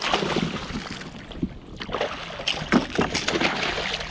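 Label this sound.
fish splashing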